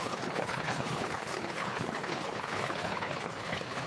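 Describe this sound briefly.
Heavy rain falling steadily on the tent.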